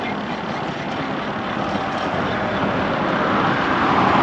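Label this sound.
road traffic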